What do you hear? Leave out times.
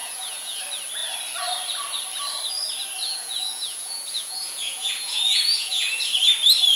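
Oriental magpie robin singing: a run of varied, clear whistled phrases that change pitch quickly, in bursts with short pauses.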